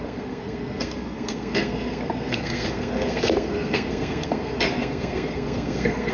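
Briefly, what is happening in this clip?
Close-up eating sounds: a person chewing crisp salad.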